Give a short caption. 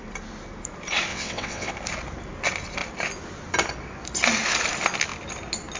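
Broken terracotta clay pot shards clinking and scraping against one another and a steel plate as a hand sorts through them.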